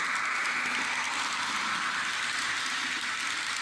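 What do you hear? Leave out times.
Märklin H0 model train running along the track.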